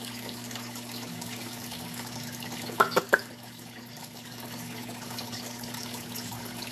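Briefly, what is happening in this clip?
Aquarium water running steadily, in the way of a filter outflow, over a low electrical pump hum.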